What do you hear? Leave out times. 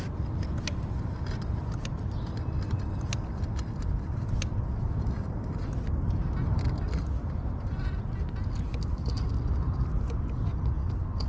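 Manual caulking gun being squeezed as it lays a bead of MasterSeal NP1 sealant into a brick-to-concrete joint.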